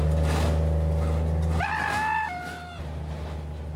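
Steady, loud low drone of a side-by-side utility vehicle's engine. About two seconds in, a high-pitched yell lasts about a second and drops to a lower pitch halfway through.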